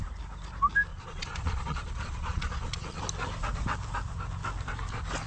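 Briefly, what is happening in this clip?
Dogs panting close by, over a low steady rumble.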